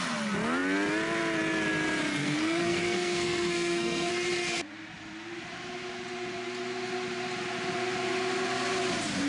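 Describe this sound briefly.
Polaris XLT 600 two-stroke twin snowmobile engine in a small off-road buggy, revving up and dropping back again and again as it accelerates and slows on the trail.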